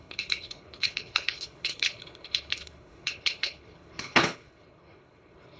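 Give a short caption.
Small screwdriver clicking and scraping against the steel body and jaws of a three-jaw mini lathe chuck.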